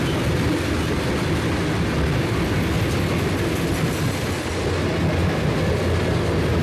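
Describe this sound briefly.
Freight cars of a CSX train (tank cars and covered hoppers) rolling past close by: a steady, loud noise of steel wheels running on the rails, with no locomotive engine in it.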